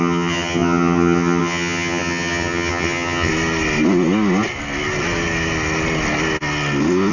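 Yamaha Blaster's 195 cc two-stroke single-cylinder engine revving under load as the quad is ridden, its pitch rising and falling with the throttle, with sharp rev climbs about three and a half seconds in and near the end. The freshly prepared engine is being run in, pulled a little harder than before.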